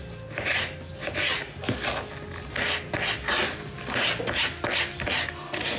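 Kitchen knife slicing cucumber: a quick, irregular run of short crisp cuts, about two to three a second, each stroke scraping through the cucumber onto the board.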